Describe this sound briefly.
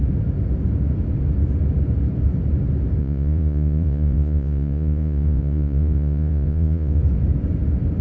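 Steady low rumble of an airliner's cabin noise, engines and rushing air heard from inside the cabin as the plane descends on its approach to land.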